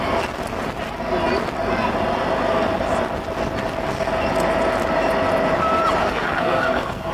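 Bulleid Battle of Britain class steam locomotive 34067 Tangmere hauling its train over the harbour viaduct, a continuous rumble that grows louder. A long, steady high tone runs over most of it and cuts off near the end.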